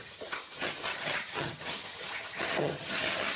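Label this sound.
plastic wrap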